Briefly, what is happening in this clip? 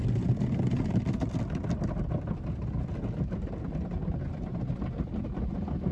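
Automatic car wash working over the car, heard from inside the cabin.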